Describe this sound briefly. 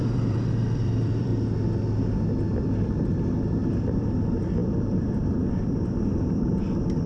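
Steady wind and road rumble on a handlebar-mounted action camera's microphone as a road bike climbs.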